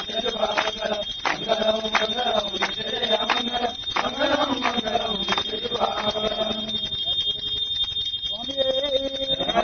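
A group of men chanting together in unison while a brass hand bell is rung steadily, about two strokes a second, during a camphor-lamp aarti.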